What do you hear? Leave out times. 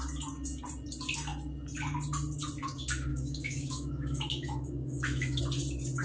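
Water sloshing and splashing irregularly as people move through floodwater in a cave passage.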